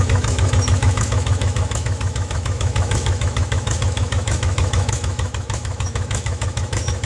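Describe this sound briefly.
Antique tractor's engine running steadily with a fast, even exhaust beat as the tractor is driven slowly along.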